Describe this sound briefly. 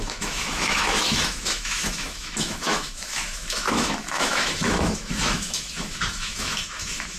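Irregular scuffs and knocks of shoes and hands on rock as a person clambers down a narrow cave passage on a rope, with heavy breathing from the effort.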